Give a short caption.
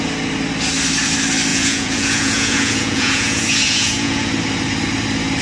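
Machine-shop noise from a floor of running CNC lathes: a steady hum with several held tones.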